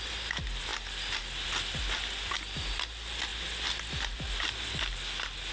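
Potato wedges sizzling steadily in hot oil in a cast-iron kazan, over the regular grinding clicks of a wooden hand pepper mill being twisted, about two or three a second.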